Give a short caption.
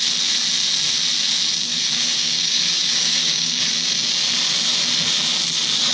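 Electric arc welding a weld bead.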